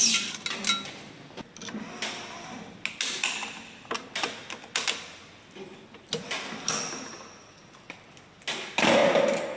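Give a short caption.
Badminton racket being strung on a stringing machine: Gosen Ryzonic 65 string swishing as it is pulled through the frame, amid a run of sharp clicks and taps from the string, clamps and machine.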